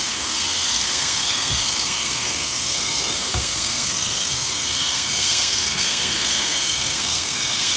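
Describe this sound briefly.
A soapy sponge squeezed and wrung in a sink full of suds: wet squishing over a steady watery hiss.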